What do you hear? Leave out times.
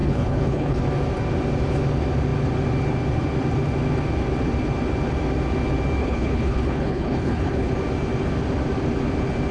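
Scania K280UB city bus heard from inside the cabin while it travels at steady speed: a constant drone from its rear-mounted engine, with road and tyre noise and a few faint whining tones that slowly drift down in pitch.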